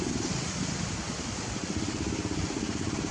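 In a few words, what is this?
engine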